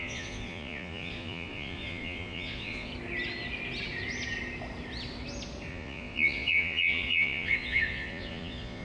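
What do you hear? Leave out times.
Small birds chirping.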